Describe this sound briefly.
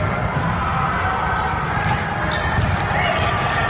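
Basketball bouncing on a hardwood gym floor during a game, with scattered sharp knocks from the ball and players' feet over steady chatter of voices.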